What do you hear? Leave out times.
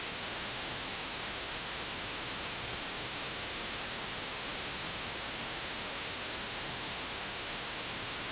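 Steady hiss of white-noise static, strongest in the high end, with no tones or events in it.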